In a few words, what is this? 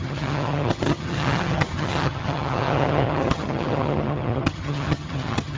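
fireworks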